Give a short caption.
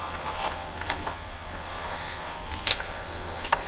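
Manual can opener cutting into a sardine tin.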